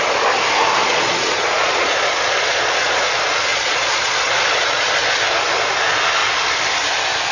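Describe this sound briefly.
High-pressure water jet from a jet-pump spray gun hissing steadily as it blasts the fins of a split-type air conditioner indoor unit's coil, washing out caked-on dust.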